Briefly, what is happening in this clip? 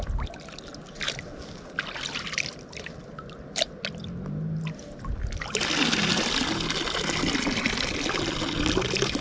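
Vegetables being washed in lake water in a small bowl.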